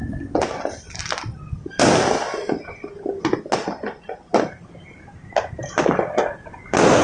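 Fireworks going off in many places at once: a scatter of sharp bangs and crackles, with two louder bangs that trail off, one about one and a half seconds in and one about a second before the end.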